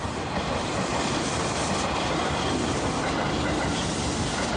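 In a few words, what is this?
train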